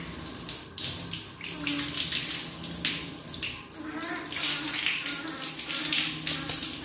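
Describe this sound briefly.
Water running from a wall-mounted bathroom mixer tap and splashing unevenly over a hand held under the stream.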